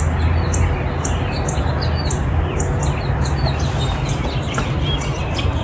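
Birds chirping, short high calls repeating about twice a second, over a low steady rumble.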